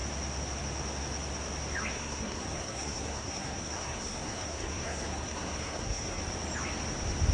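Steady, high-pitched insect drone holding one unbroken tone, with a few brief bird chirps now and then.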